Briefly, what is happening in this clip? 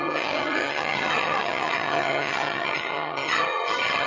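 Two large bronze church bells swung full-circle on wooden yokes by hand, ringing in alternation. Heard up close in the belfry as a loud, continuous clangour of strikes with long, overlapping ringing tones.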